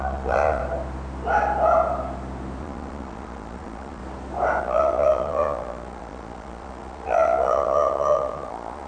Soundscapes > Urban
Backyard dogs barking
Dogs barking in backyards on both sides of a home in the Riverdale neighbourhood of Yukon at around 10 p.m. on an August night. Recorded on a Zoom H2n in 150-degree stereo mode.
field-recording, barking, riverdale, pets, dogs, backyard, yukon